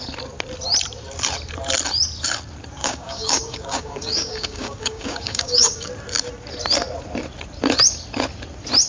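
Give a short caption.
Close-up crunching and chewing of raw carrot sticks, a run of sharp irregular crackles and crunches.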